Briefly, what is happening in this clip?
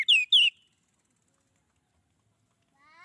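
Orange-headed thrush (anis merah) singing: a quick phrase of about six loud whistled notes, each sweeping up and down in pitch.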